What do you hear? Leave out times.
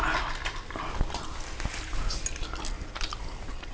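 Close-up chewing and biting of sushi rolls, with crisp crunches and wet mouth clicks scattered throughout.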